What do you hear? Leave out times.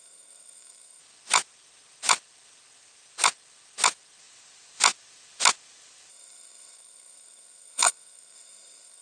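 Computer mouse button clicking: about seventeen single, sharp clicks at uneven intervals, with silence between them.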